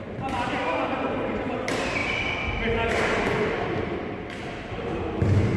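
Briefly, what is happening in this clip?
Badminton rackets striking a shuttlecock during a doubles rally.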